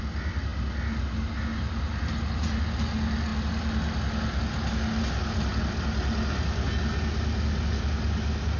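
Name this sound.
train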